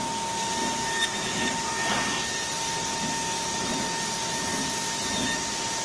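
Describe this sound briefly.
Kongsberg XP cutting table's high-speed milling spindle running at 55,000 rpm with a steady high whine, its router bit cutting 1-inch Gator foam board at 500 in/min over a constant rushing noise. A few sharp ticks break through.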